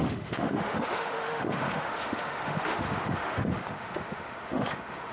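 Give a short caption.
Irregular knocks and thuds of a lathe being secured in a trailer: boots on the trailer floor and the strap and cabinet being handled, over a steady rushing noise.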